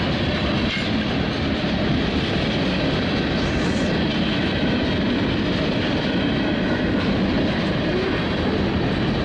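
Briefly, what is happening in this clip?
Freight train cars, tank cars and covered hoppers, rolling steadily past: steel wheels running on the rails at an even level.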